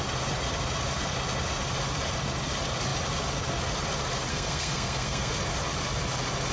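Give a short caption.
Norfolk Southern SD70ACe diesel locomotive running at speed, its rumble mixed with road and wind noise from a car driving alongside.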